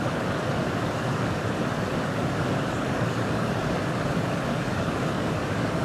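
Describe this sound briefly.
Steady, even hiss of falling rain, heard from inside a car.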